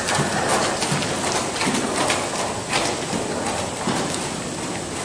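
Hoofbeats of a ridden Thoroughbred gelding moving on the dirt footing of an indoor arena: a steady run of beats that grows fainter as the horse moves away.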